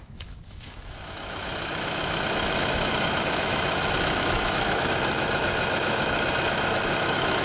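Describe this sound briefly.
TYM T654 tractor's diesel engine running.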